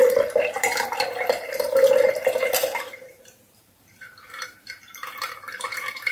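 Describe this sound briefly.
Rice water being poured through a strainer into a tall glass jar.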